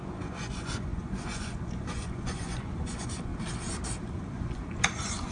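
Sharpie marker writing on a cardboard cereal box: faint, short scratchy strokes of the felt tip, with one sharper tick near the end.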